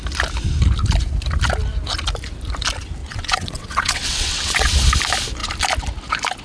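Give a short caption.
A large pig chewing and snuffling at a feeding trough close to the microphone: a run of crunching clicks.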